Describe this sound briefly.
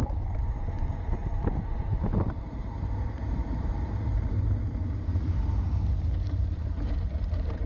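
Wind buffeting a bike-mounted camera's microphone during a fast road-bike descent, with tyre and road noise and a few knocks from bumps.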